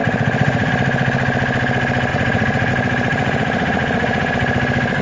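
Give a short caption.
Motor boat's engine running steadily while the boat is under way, its pitch bending briefly a couple of times.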